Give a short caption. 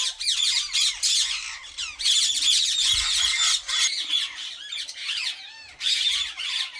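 A flock of Indian ringneck parakeets calling almost without pause, many high-pitched calls overlapping, with a couple of brief lulls in the later part.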